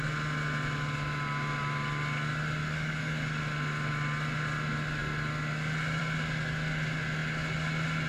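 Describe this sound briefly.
A 1980 Arctic Cat Panther 440's fan-cooled two-stroke engine running at a steady cruising pitch, heard from the seat while riding. It is a constant drone throughout.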